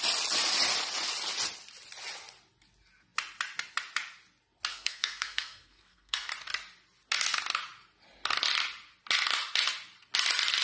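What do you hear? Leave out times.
Clear plastic packaging crinkling and rustling as a phone holder is taken out and handled, with light clicks and knocks from a cardboard box.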